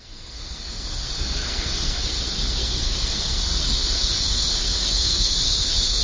Dachang Rd., Pingzhen Dist. - train runs through
train runs through, Cicadas, Traffic sound